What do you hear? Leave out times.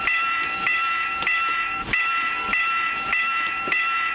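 Level-crossing warning bell dinging in a fast, even repeat over container freight wagons rolling past on the rails.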